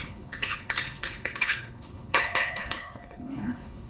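Metal measuring spoon clinking and tapping against a stainless steel mixing bowl, knocking ingredients out of the spoon. A quick run of clinks comes first, then a louder clang a little after two seconds in that rings briefly.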